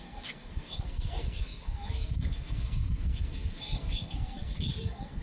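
Small birds chirping in short, high calls, over a low, uneven rumble on the microphone that starts about half a second in and is the louder sound.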